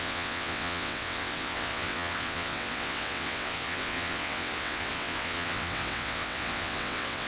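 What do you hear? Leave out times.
Fountain water jets splashing steadily onto a rock and into a shallow pool.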